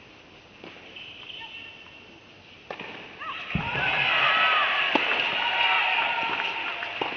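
Tennis ball struck back and forth in a rally in an echoing indoor hall, a sharp pop every second or two. About three seconds in, loud shouting and cheering from many voices rises over the rally and stays up.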